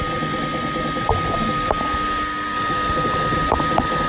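Ultimaker 3 Extended 3D printer running mid-print: its stepper motors give a steady whine of several held tones, with four sharp clicks along the way.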